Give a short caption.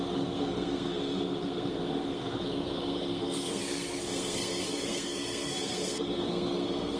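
Radial arm saw crosscutting a wide hardwood board.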